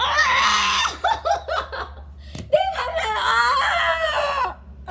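A teenage boy screaming in two long bursts, with short broken laughing sounds between them.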